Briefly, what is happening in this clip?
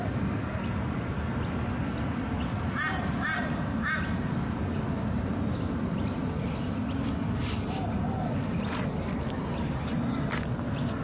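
Birds calling over a steady low background hiss.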